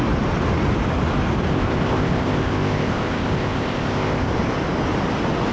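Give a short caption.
Ocean surf breaking and washing up over a sandy beach, a steady rush of water with wind rumbling on the microphone.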